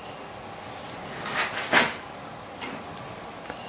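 Handling sounds of a small metal weighing tray and copper pieces: a short scrape about two seconds in, then a few faint light clicks as the copper is tipped into a ceramic crucible near the end.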